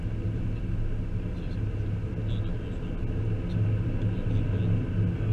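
Car cabin noise while driving: a steady low rumble of engine and road, heard from inside the car.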